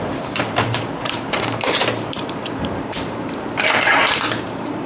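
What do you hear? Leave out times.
Metal key ring and keys clinking and rattling in the hands as a keychain is worked off a car remote key, in scattered clicks and short rattles over a steady low hum.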